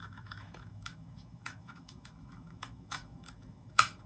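Hard plastic parts of a small handheld USB mini vacuum clicking and scraping together as its nozzle is worked back on, a series of light clicks with a sharper snap about four seconds in as it seats.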